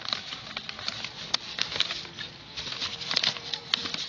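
Fingers rubbing and crumbling dried cineraria seed heads on a sheet of paper, giving irregular small dry crackles and rustles as the seeds are cleaned out of the chaff.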